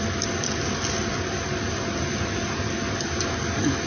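Small metal hair clips being handled in hair, giving a few faint clicks and light rattles in the first second and one sharper click about three seconds in, over a steady low hiss.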